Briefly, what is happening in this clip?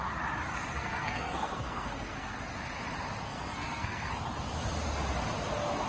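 Loud traffic noise at the roadside of a busy multi-lane road, an even rush with a deep rumble.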